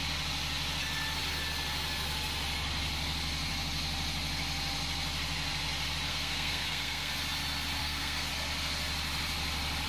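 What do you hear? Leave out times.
Homemade band sawmill running steadily while its blade rips a log lengthwise: a constant low machine hum with a steady high whine on top, unchanged throughout.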